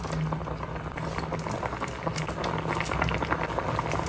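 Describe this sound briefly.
Beef, tomato and carrot broth simmering in a pot: a faint, steady bubbling made of many small pops.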